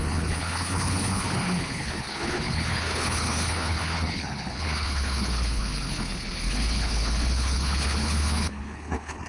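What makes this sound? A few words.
truck engine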